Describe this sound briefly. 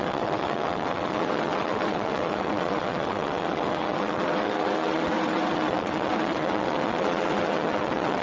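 Rotax 914 turbocharged flat-four engine and pusher propeller of a Tandem Dominator gyroplane running steadily in flight, heard from the open seat over a loud rush of air. The engine note drifts slightly up and down in pitch.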